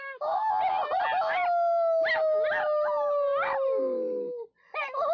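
Small dog howling: wavering cries that settle into one long, slowly falling howl, with another wavering howl overlapping it in the middle. The howl breaks off shortly before the end and a new one starts.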